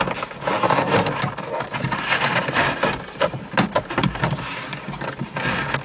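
Hands working loose cables against plastic interior trim and the headliner, giving irregular rustling and scraping with sharp clicks and knocks, several of them close together around the middle.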